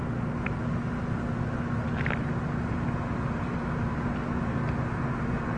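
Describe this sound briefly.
Steady outdoor background noise with a constant low hum, and a few short faint clicks.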